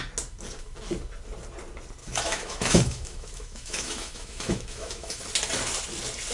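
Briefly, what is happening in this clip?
Plastic shrink-wrap being picked at with a fingernail and peeled off a cardboard box: scattered scratches and clicks.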